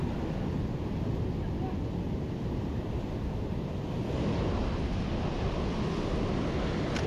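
Ocean surf breaking and washing over rocks in a steady loud rush, with wind buffeting the microphone. The wash grows brighter about four seconds in.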